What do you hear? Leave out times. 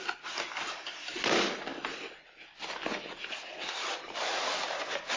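Cardboard graphics-card packaging handled by gloved hands: scraping and sliding with several sharp knocks as the inner box comes out of its sleeve and is opened.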